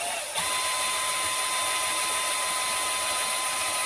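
Die grinder mounted in the lathe tool post, spinning with a steady high whine over a hiss, while a drill drives the lead screw to feed the grinder along the 3D-printed worm's tooth flank. The whine steps up under a second in and stops suddenly near the end.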